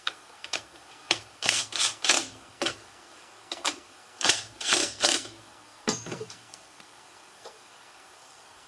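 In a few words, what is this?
cordless drill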